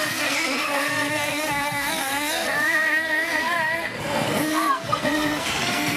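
Several radio-controlled model cars racing, their motors whining at high pitch and revving up and down as they accelerate and brake around the track, several at once and overlapping.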